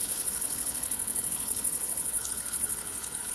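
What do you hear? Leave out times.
Crickets chirping in a steady, high-pitched trill with a rapid pulse.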